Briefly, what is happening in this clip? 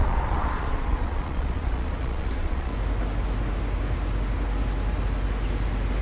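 Diesel freight locomotive pulling loaded wagons slowly, its engine a steady low rumble.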